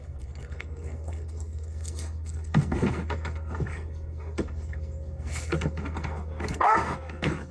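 A dog gives one loud, short bark about six and a half seconds in, with a few thumps earlier as its paws land on a raised plastic-framed dog bed.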